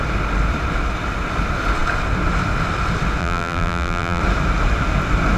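River whitewater rushing steadily past a raft in a rapid, with a low rumble of wind on the microphone.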